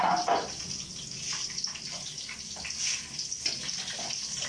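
Meat frying in a wok over a gas burner with garlic and oyster sauce: a steady sizzle, with the spatula scraping and tapping the pan now and then. A short louder sound opens it.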